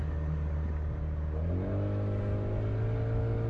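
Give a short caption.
A small boat's 15 hp outboard motor running steadily under way.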